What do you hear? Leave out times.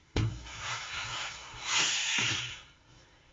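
A steam iron is set down on the ironing board with a knock.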